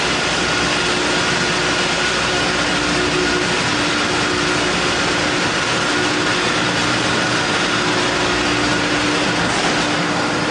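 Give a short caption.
Loud, steady machinery noise of a car ferry's vehicle deck and stairwell: the ship's ventilation fans and engines.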